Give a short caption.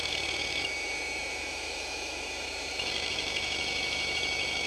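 Hitachi DK225A-14 two-platter 2.5-inch hard drive running hdmotion seek patterns: its heads chatter in rapid seeks over a steady high spindle whine.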